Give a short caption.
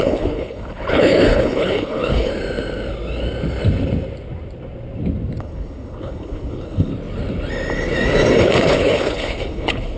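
Large-scale RC Baja buggy running on a dirt track.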